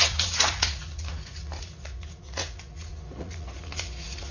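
Rustling and crinkling of wrapping as hands unwrap a small packed part, with scattered light clicks and taps. The rustling is densest in the first second and then thins out, over a steady low hum.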